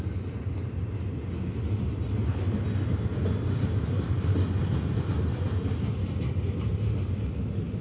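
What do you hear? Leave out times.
Double-stack intermodal train's well cars rolling past close by: loud, steady noise of steel wheels running on the rails.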